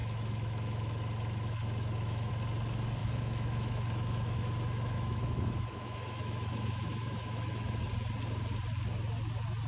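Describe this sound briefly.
A motor vehicle's engine and road noise while driving.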